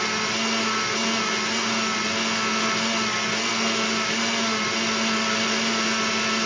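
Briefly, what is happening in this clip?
A few faint clicks.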